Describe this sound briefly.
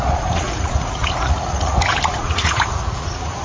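Shallow muddy water sloshing and splashing as hands grope through the mud, with scattered small splashes and drips over a steady low rumble.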